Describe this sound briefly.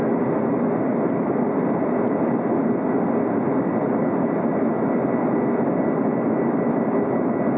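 Steady in-flight cabin noise of an Airbus A330: the hiss of engines and rushing air as heard inside the cabin at a window seat, even and unbroken, with a faint high steady whine over it.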